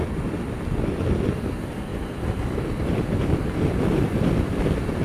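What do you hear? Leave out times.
Wind buffeting a helmet-mounted camera's microphone on a moving scooter: a steady low rush with the ride's engine and road noise mixed in underneath.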